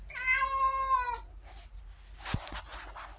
Sound effects > Animals
Cat's meow1
This is my cat's meow